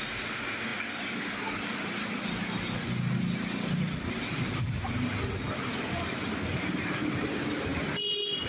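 Heavy tropical rain pouring down steadily, a loud even hiss, broken briefly near the end by a short beep.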